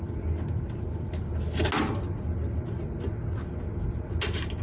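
Hand screwdriver backing T25 screws out of a boiler's sheet-metal base, mostly faint ticks and scrapes, with one sharp loud click about two seconds in and a smaller click near the end.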